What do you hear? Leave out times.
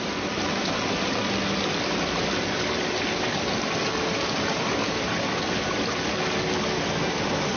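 River water rushing over stones in a shallow, rocky riverbed with small rapids: a steady, even rush.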